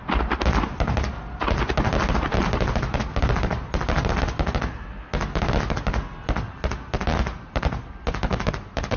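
Fireworks display with many aerial shells bursting at once: a dense, rapid run of sharp bangs and crackles, many a second, coming in uneven clusters.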